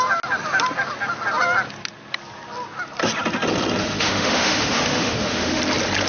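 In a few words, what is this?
jet ski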